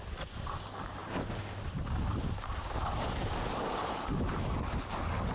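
Wind rushing over a skier's camera microphone, with skis scraping over snow.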